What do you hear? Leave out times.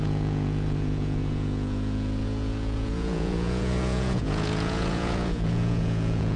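KTM 1290 Super Duke R's V-twin through a full Akrapovic exhaust system, with a remapped ECU, under way.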